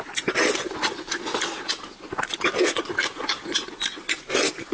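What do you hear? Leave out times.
Close-miked eating sounds: continual chewing with wet mouth smacks and clicks as two people eat dumplings and meat.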